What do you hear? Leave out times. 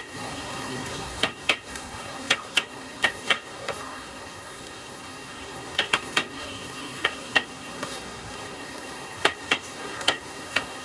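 Metal spatulas chopping chicken and clanging against a flat griddle in quick runs of two to four strikes, over the steady sizzle of chicken frying in oil.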